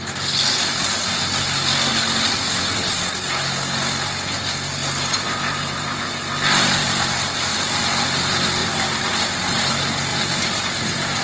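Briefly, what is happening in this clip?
Tractor-mounted Hasatsan DP 700 wood chipper running off a tractor, chewing branches into chips over the steady drone of the tractor engine.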